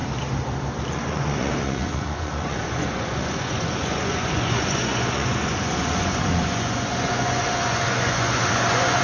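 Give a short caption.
Heavy diesel trucks in convoy driving past one after another, engines running over tyre and road noise. The sound swells each time a truck goes by.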